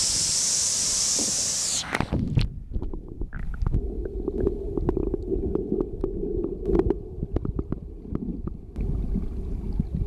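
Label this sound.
water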